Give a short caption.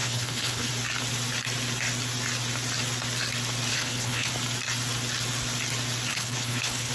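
Cabbage and bacon frying on high heat in a cast iron skillet.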